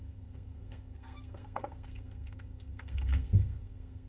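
Scattered clicks from a computer keyboard and mouse, with a duller, louder knock about three and a half seconds in, over a steady low hum.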